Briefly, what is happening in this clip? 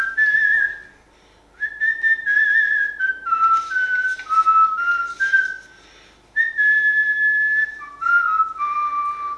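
A person whistling a slow tune in four phrases with short pauses between them, the notes held steady and stepping up and down.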